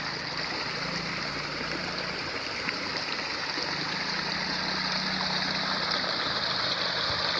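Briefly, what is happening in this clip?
Water flowing and babbling through the rice-paddy irrigation, a steady rushing hiss that holds throughout.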